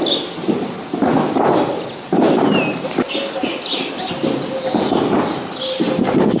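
Horse's hooves thudding on the sand footing of an arena as it canters loose, a dull beat roughly once a second. Small birds chirp faintly between the hoofbeats.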